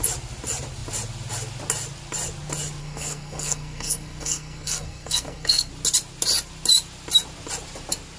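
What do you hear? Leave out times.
Hand file rasping on a hammer-flattened metal fishing hook, smoothing out the hammer marks along its edge.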